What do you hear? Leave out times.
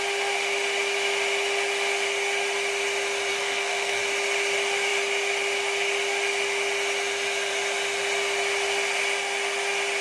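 CNC router spindle running at a steady high-pitched whine as its bit carves a floral relief into a wooden panel, with an even hiss of cutting.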